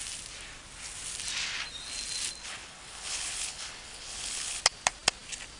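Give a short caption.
Dry, gritty crushed sand-cement scooped up by hand and poured back onto a heap of the same grit.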